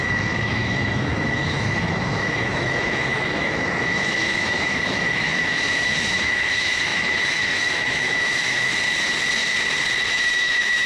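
F-16 Fighting Falcon's single turbofan engine running at taxi power: a steady high-pitched whine over a rushing rumble.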